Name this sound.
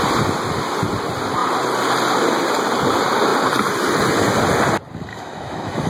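ocean waves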